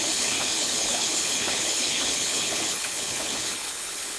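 Steady hiss of compressed air from a 5-inch gauge Stirling single model steam locomotive running on air, much of it leaking around makeshift tubing made from old wire insulation. The hiss eases slightly about three seconds in.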